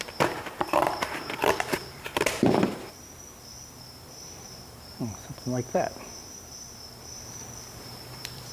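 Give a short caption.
Scissors cutting through a stiff card template.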